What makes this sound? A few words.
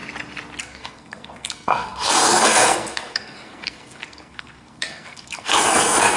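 noodle slurping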